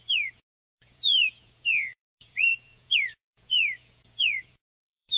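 A songbird singing loud, clear whistled notes, each sliding down in pitch, mostly in quick pairs, over a faint low hum. The sound cuts in and out abruptly between phrases.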